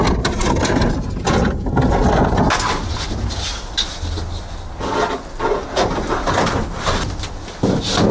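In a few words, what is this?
hammer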